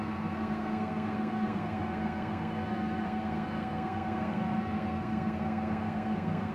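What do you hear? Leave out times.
A steady mechanical hum with several fixed tones.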